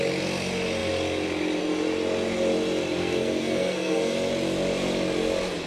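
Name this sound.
gas engine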